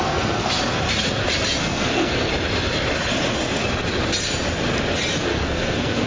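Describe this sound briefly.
An intermodal freight train's double-stack container cars and trailer flatcars rolling past: a steady rumble and clatter of steel wheels on rail.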